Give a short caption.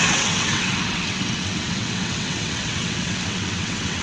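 Steady road noise inside a moving car on a wet, rainy street: tyre and rain hiss over a low engine hum.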